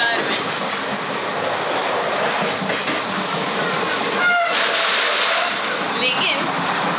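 Running noise inside an AC chair car of a moving express train: a steady rumble with rail clatter, and a brief loud hissing rush about four and a half seconds in.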